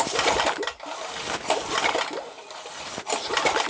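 Small air-cooled single-cylinder engine being turned over by hand, in about three rasping surges roughly a second and a half apart. It gives no spark at the plug, and the owner suspects the points under the flywheel.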